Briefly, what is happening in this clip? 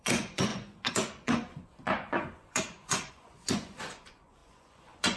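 Round wooden xiangqi pieces clacking as they are swept up and stacked by hand. A quick run of sharp clicks comes first.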